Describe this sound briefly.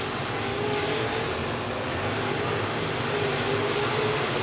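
A pack of crate-engine V8 dirt late-model race cars running laps together at racing speed, their engines making a steady, loud drone whose pitch rises and falls gently as they circle the oval.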